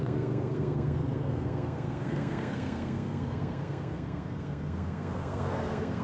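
Road traffic noise: vehicle engines running steadily along the street.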